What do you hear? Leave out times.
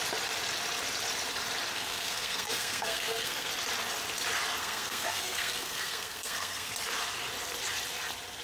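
Marinated raw chicken sizzling in hot spiced masala in a metal kadai, stirred with a spatula that clicks and scrapes against the pan now and then.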